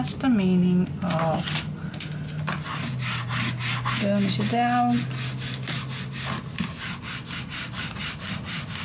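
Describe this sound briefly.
Fast back-and-forth rubbing of a folded pad over cardstock, smoothing freshly glued paper down onto a chipboard album cover.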